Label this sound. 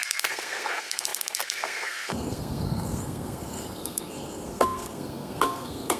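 wood splitting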